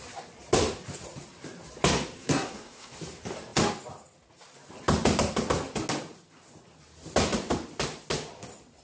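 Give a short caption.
Irregular thuds and smacks from boxers sparring in a ring: gloved punches landing and feet striking the canvas, some single, some in quick flurries.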